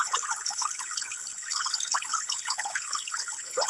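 Shallow stream trickling and gurgling over rocks, with small splashes as a hand feels around under the water.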